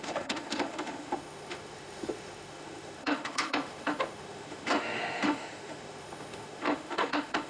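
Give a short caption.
Flathead screwdriver working the screws on a garbage disposal's drain-pipe connection: irregular small metal clicks and scrapes.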